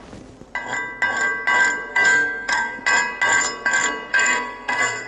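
Chipping hammer striking a steel welding test plate about twice a second, knocking slag off a stick-weld bead; each blow rings like a bell. The blows start after a short pause, under a second in.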